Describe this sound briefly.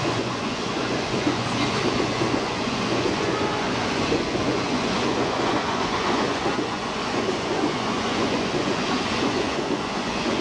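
Passenger coaches of an express train rushing past at speed, a dense steady rush of wheels on rails.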